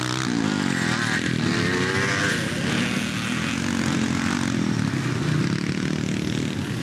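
Classic motocross motorcycle engine revving as the bike rides round the course: the note drops sharply under half a second in, climbs again as the rider opens the throttle, then settles into a broader engine sound.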